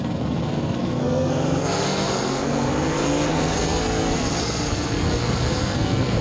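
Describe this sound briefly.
Drag-race car's engine running and revving hard.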